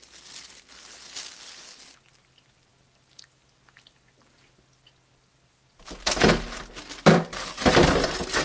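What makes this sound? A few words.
kitchen tap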